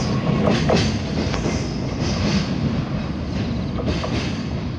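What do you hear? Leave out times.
JR Freight container train's Koki container flatcars rolling past and away, wheels clacking over rail joints now and then, the rumble fading as the tail of the train recedes.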